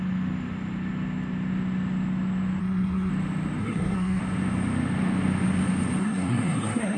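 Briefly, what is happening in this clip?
Cross Country Voyager diesel-electric train going by, its underfloor diesel engines running with a high whine that slowly rises in pitch.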